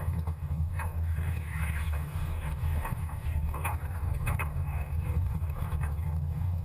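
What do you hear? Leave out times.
Pinzgauer off-road truck driving along a bumpy woodland track, heard from its open rear bed: a steady low rumble of engine and drivetrain, with scattered knocks and rattles from the bouncing load bed.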